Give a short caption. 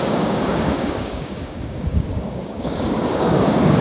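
Black Sea surf breaking on a pebble beach, waves washing up over the stones and drawing back.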